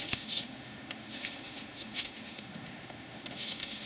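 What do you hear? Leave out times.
Light metallic clicks, clinks and scrapes of a brake rewind tool being fitted to a rear brake caliper piston and wound, screwing the piston back into the caliper. The clicks come irregularly, a few at a time, with no steady rhythm.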